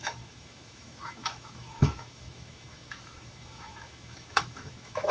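Light clicks and knocks from a small micro switch and its wires being handled, coming at irregular moments, with firmer knocks about two seconds in and near the end.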